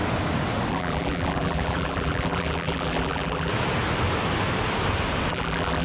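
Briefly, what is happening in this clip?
Waterfall.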